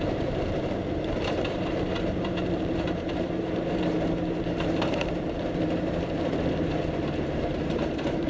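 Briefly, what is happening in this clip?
1937 Riley 12/4 Sprite Special's four-cylinder engine at racing speed, heard from the open cockpit, its revs climbing and dropping several times as the car accelerates and shifts.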